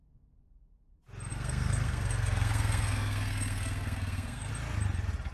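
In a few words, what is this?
auto-rickshaw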